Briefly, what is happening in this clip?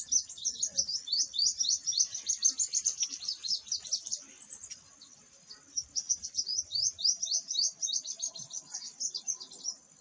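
Purple sunbird singing.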